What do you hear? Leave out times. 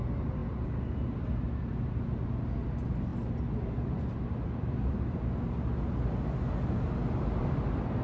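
Steady low rumble of city traffic and general outdoor urban noise, even throughout with no single event standing out.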